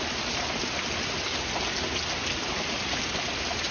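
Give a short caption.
Heavy rain falling steadily in a forest: an even hiss with a few sharper single-drop ticks standing out now and then.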